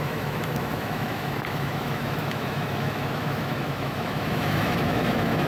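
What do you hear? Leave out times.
An SUV driving slowly past on asphalt, its engine and tyre noise swelling as it comes close.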